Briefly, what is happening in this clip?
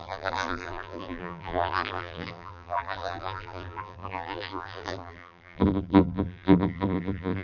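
Spinning fishing reel being cranked in a run of short, loud whirring bursts, the reel retrieving line on a hooked fish.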